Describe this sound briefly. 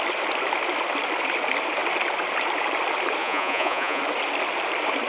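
Small stream cascading over rocks into a shallow pool: a steady, unbroken rush of splashing, gurgling water.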